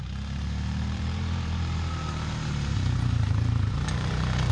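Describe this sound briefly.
Quad bike (ATV) engine running as the machine rides laps across a grassy field, its pitch and loudness swelling and falling repeatedly as it speeds up, slows and turns.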